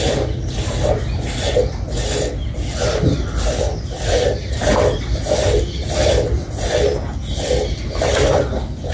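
A cow being milked by hand into a steel pot while her calf suckles at the udder: rhythmic squirting and sucking, about two strokes a second, with a hiss on each stroke.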